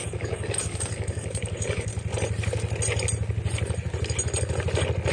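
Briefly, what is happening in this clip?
Plastic pull-along toy dog rolling on a concrete ledge, its wheels and hinged plastic legs rattling and clicking irregularly. Under it runs a steady low hum with a fast flutter.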